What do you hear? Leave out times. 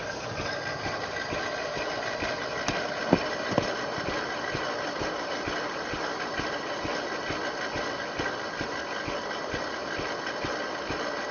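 Car engine idling faintly.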